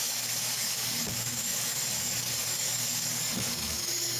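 Hand-held electric drill running steadily at speed, its bit boring through a PVC pipe, with a constant high motor whine over the grinding noise.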